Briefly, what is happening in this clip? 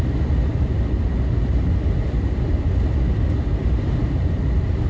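Vehicle driving on a snow-covered highway in a blizzard: a steady low rumble of road and wind noise.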